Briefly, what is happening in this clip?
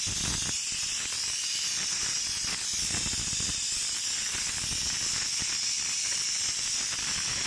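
Gas hissing steadily out of an air-conditioner's refrigerant lines as they are flushed.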